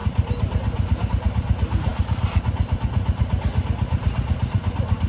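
An engine running steadily at idle, with a fast, even low pulsing.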